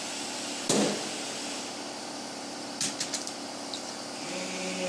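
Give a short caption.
Sledgehammer blows on an old Samsung mobile phone lying on a hard floor.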